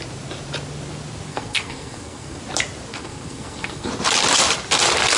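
A person quietly chewing a mouthful of sub sandwich, with a few soft clicks, then a louder stretch of crackly noise about three and a half seconds in.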